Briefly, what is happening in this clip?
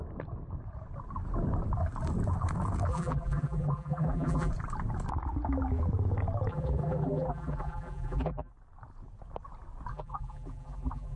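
Underwater river noise heard through a camera housing in fast current: a muffled, low rushing with gurgling and scattered sharp clicks.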